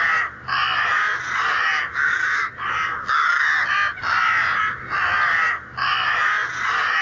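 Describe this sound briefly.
A flock of crows cawing, one caw after another, with only brief breaks all the way through.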